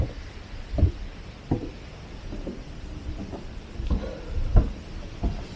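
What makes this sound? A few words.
footsteps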